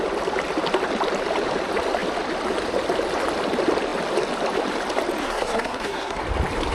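Shallow creek running over rocks, a steady rush of water. A low rumble joins it about six and a half seconds in.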